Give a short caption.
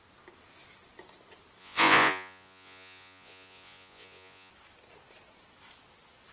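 Small outboard-motor carburetor being taken apart by hand with a screwdriver.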